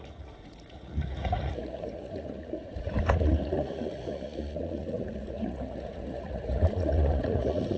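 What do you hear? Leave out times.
Underwater bubbling and gurgling from scuba divers' exhaust bubbles.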